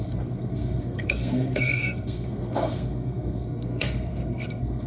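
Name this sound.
spoon and plate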